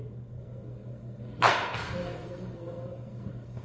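A baseball bat hitting a pitched ball once, a single sharp crack about one and a half seconds in that rings off briefly, with a fainter click just after. A low steady hum runs underneath.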